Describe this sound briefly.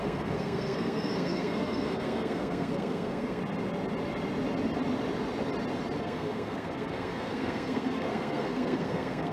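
A train of ÖBB CityShuttle passenger coaches rolling past along the platform, the steady rumble of wheels and running gear.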